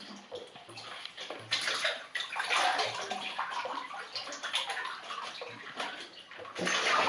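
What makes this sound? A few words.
water slosh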